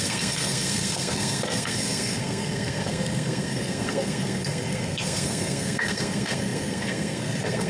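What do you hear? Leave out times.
Chopped onions frying and sizzling in a pot while a wooden spoon stirs them, knocking now and then against the pot.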